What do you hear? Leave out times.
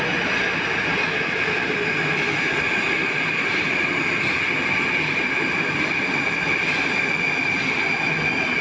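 Moskva-2020 metro train pulling into a station.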